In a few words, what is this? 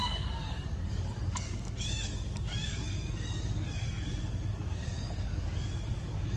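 rooster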